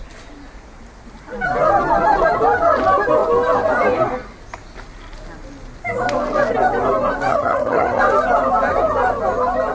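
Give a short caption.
A community choir of about thirty voices improvising a dense mass of unconventional, animal-like vocal sounds on a conductor's cues, rather than ordinary singing. It comes in four bursts with short quiet gaps, several of them cut off sharply. In the first and longest burst, a couple of steady held notes sound through the chatter.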